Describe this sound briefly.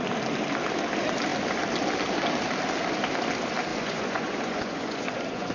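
Audience applause.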